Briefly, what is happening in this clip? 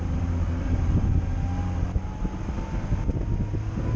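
Lada Niva driving off-road, its engine running with a steady low rumble, heard from inside the cabin.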